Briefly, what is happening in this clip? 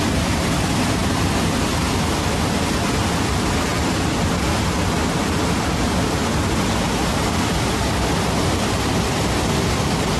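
Urubamba River in flood, its high, muddy water rushing through rapids and standing waves in a loud, steady roar of whitewater.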